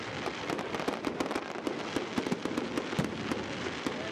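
Aerial fireworks display: several shells bursting overhead in quick succession, with a dense, continuous crackling and popping.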